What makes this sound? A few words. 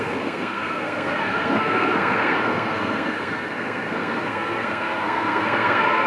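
jet engine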